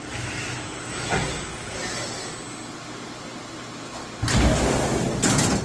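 Sheet-metal sliding door of a CNC mill enclosure being slid open, a loud run along its track lasting about a second and a half near the end. Under it, the machine's steady hum, with a faint high whine that stops about halfway.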